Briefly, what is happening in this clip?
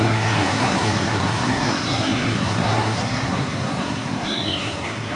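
Steady low hum under a noisy hiss.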